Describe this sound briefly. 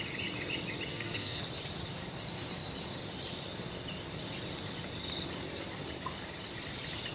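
Insects chirping in a steady chorus.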